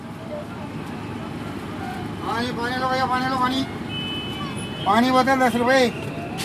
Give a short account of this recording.
Water salesman in a sleeper bus. Zoom H2n + Soundman OKM